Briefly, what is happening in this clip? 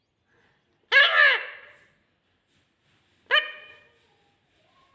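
Rose-ringed parakeet vocalising.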